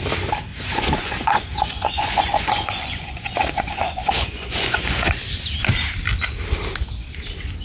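Knife blade scraping and clicking as it is pushed into its plastic sheath, with irregular small clicks throughout and a sharper click about six seconds in.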